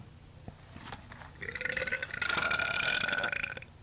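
A man's loud, drawn-out belch lasting about two seconds, starting a little over one and a half seconds in.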